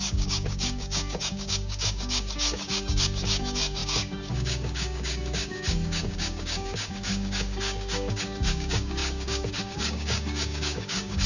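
A raw potato rasped up and down a flat stainless-steel hand grater: rapid, rhythmic scraping strokes, about four a second.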